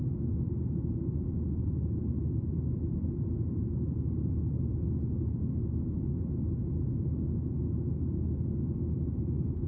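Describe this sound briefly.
Inside the cabin of a Boeing 737-900 in flight: a steady, low roar of its CFM56-7B turbofan engines and the airflow, heard from a window seat behind the wing.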